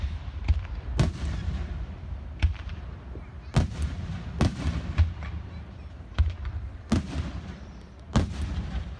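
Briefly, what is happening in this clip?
Aerial fireworks shells bursting.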